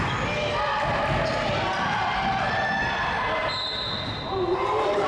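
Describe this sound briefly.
Basketball bouncing on a hardwood gym floor during play, with many voices of players and spectators echoing in the hall.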